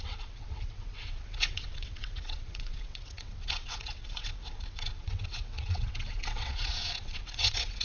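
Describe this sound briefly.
Foil trading-card pack being torn open and peeled back by hand, crinkling and crackling in short bursts.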